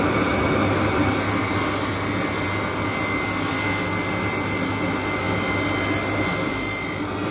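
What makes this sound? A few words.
power tools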